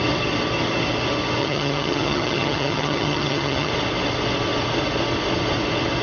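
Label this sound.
metal lathe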